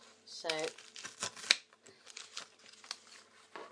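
Knife cutting through a crisp chocolate-coated wafer ball on a stone worktop: a run of sharp cracks and crunches, loudest about one and a half seconds in, then a few lighter clicks.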